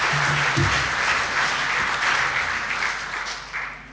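Audience applauding, the clapping dying away over the last second or so. A single knock sounds a little under a second in.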